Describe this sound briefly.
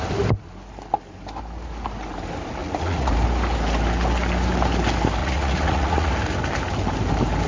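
A vehicle driving slowly up a wet, muddy track: engine and tyres running under steady wind and water noise at the open window.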